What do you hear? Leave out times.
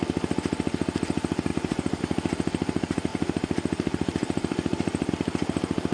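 Small engine of a ride-on miniature railway locomotive running steadily under way, with a fast, even putter.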